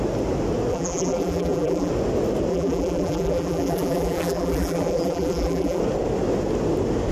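Breeding chorus of many common frogs (Rana temporaria) at a spawning pond: a steady, dense mass of low croaking calls. A brief high chirp comes about half a second in, and a low thump near the end.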